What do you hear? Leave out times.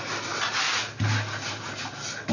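Long wooden rolling pin rolled back and forth over a wooden pastry board, with a sheet of fresh pasta dough wrapped around it: repeated rubbing swishes, broken by a few short knocks of wood on wood.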